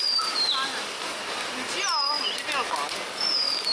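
A bird singing short whistled notes that fall in pitch, again and again about every second, over the crinkle and rustle of foil and plastic being handled.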